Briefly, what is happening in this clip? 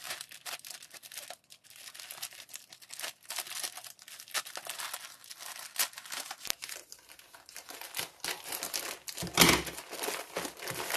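Plastic packaging crinkling and rustling in irregular bursts as a black poly mailer bag is cut open with scissors and its plastic-wrapped contents are pulled out, with a few dull knocks and sharp clicks.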